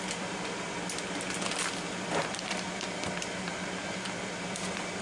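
Ninja Foodi running in air crisp mode, a steady fan hum, with scattered crinkles and clicks from a plastic snack bag being handled.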